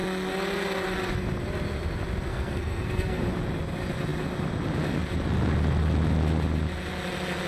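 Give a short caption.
DJI Phantom quadcopter's motors and propellers whining steadily, heard from the camera mounted on the drone.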